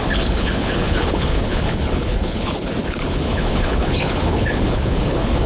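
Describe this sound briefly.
Small birds singing several times in high, thin bursts of quick repeated notes, over a steady low rushing background.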